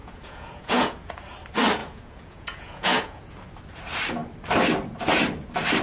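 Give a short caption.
Repeated short puffs of breath blowing loose baking soda off a super glue and baking soda repair, clearing the excess filler.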